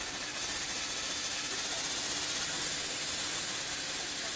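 Lego Technic electric motor driving the gear train of a scissor-lift platform, a steady high whir as the lift raises and tilts a model car.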